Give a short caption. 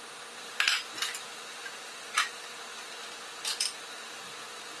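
Glass food-storage containers, bowls and kitchenware being handled and set down on a stone countertop.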